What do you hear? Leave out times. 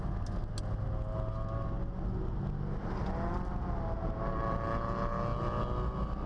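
C5 Corvette's V8 engine heard from inside the cabin while lapping a race track, revving up in rising pulls several times and easing off between them, over a steady loud low rumble.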